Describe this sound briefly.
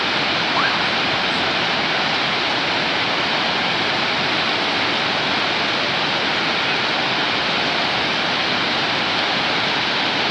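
River water rushing over rocks in shallow rapids, a steady hiss.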